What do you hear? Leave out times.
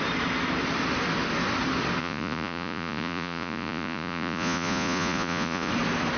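Bus engines running steadily.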